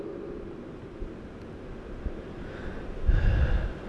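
Low hiss through a close handheld microphone, then about three seconds in a breath taken close into the microphone.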